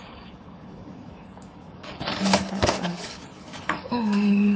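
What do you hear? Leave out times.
Takeaway dinner packaging being handled and opened: rustling with scattered clicks and knocks.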